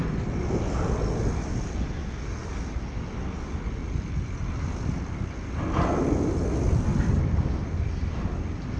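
Road traffic going by during a bike ride, a steady rumble with wind on the microphone. One vehicle passes louder about five and a half seconds in.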